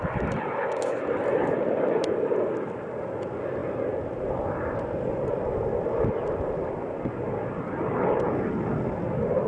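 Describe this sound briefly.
BAC Strikemaster jets' Viper turbojet engines heard in flight during a display: a continuous rushing jet noise that swells and eases as the aircraft manoeuvre overhead.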